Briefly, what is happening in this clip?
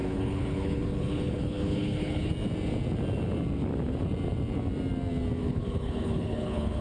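2009 Yamaha R1's crossplane inline-four engine heard onboard at speed, its note rising under acceleration and falling as the bike slows for corners, several times over.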